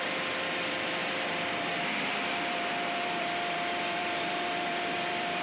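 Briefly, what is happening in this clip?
Steady machinery noise of a forging shop hall: an even hiss with several steady humming tones running underneath, and no hammer blows.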